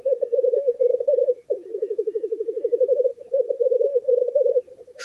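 Male black grouse bubbling (rookooing) at the lek: a rapid, rolling coo in long repeated phrases with brief breaks, the cocks' spring courtship display. About four and a half seconds in comes a short harsh hiss.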